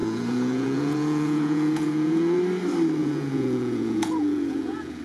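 VAZ-2101 Zhiguli engine revving hard under load while the car is stuck in deep sand. The revs climb for about three seconds, then fall away. There is a sharp click about four seconds in.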